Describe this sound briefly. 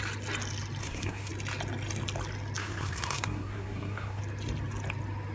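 Boiling water poured in a steady stream into a stainless steel pot, splashing over sliced sweet potatoes and carrots as the pot fills.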